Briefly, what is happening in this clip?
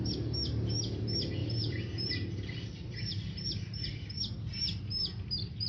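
A lone baby chick peeping without pause.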